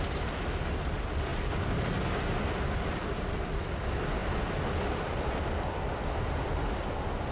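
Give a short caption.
Violent storm wind blowing and buffeting the microphone with a heavy low rumble, gusts swelling and easing.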